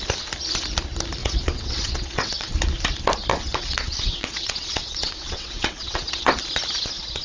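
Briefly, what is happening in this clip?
Steady chirring of night insects, with scattered sharp knocks and clatters of kitchen work.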